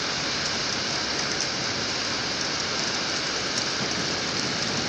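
Steady rain falling on a street and nearby surfaces, an even hiss of rain.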